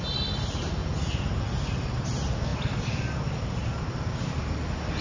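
Outdoor ambience: a steady high insect whine with short, high chirps about twice a second over a low rumble.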